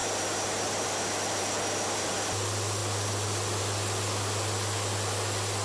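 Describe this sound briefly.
Steady flight-deck noise of a WC-130J Hercules in flight: the low drone of its four turboprop engines and propellers under a constant hiss of airflow.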